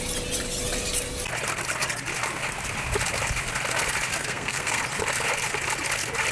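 Clothes being hand-washed in a steel basin of soapy water: wet fabric scrubbed and squeezed, with small irregular splashes and squelches.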